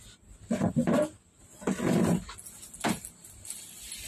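Small metal objects jingling and clinking as they are handled, in a few short irregular bursts, with a sharp click about three seconds in.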